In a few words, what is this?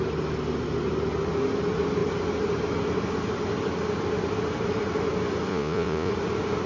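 telehandler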